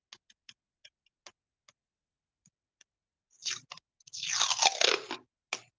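Masking tape being pulled off its roll with a crackling rasp: a short pull, then a longer, louder one of about a second, after a few faint ticks of handling.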